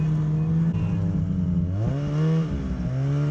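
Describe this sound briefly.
Two-stroke mountain snowmobile engine running hard under throttle in deep powder.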